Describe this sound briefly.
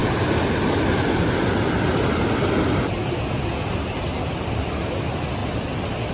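Upper Düden Waterfall: a steady, loud rushing of falling water.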